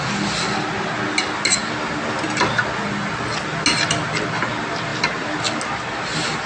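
Spoon and fork clinking and scraping against a plate of rice, a handful of sharp clicks at irregular intervals.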